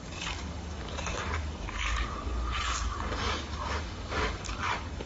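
A person biting into and chewing a biscuit: faint, irregular crunching chews with the mouth closed.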